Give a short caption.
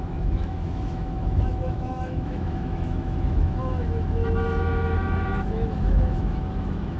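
City road traffic heard from inside a moving vehicle.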